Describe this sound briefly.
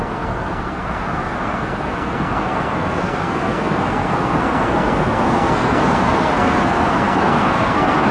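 Road traffic noise.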